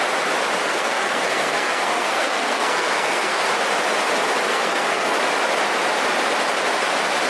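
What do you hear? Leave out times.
Ocean surf breaking and washing up a black volcanic-sand beach: a steady, unbroken roar of waves.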